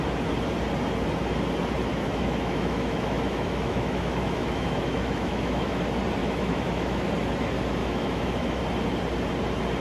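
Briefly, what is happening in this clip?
Fire truck diesel engines running hard and steady to drive their pumps and aerial ladder, a continuous rumble with a rushing hiss.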